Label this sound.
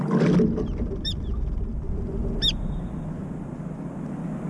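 bird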